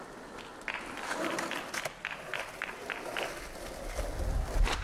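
Quick, light footsteps on concrete paving, about three a second, followed by a sharp knock near the end.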